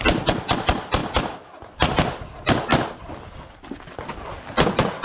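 Beretta 92X Performance 9mm pistol firing rapid strings of shots. About six quick shots come first, then two pairs about a second and a half later, then five more in quick succession near the end.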